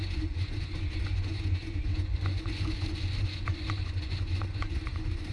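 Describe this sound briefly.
Motorboat engine running at speed, a steady drone with a constant low rumble, under the rushing hiss of water and wind. Short clicks are scattered throughout.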